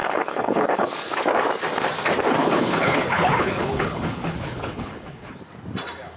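Small saddle-tank steam locomotive passing close at low speed: hissing steam with many quick knocks from its wheels and motion. It fades after about five seconds as it moves away, with one sharp knock near the end.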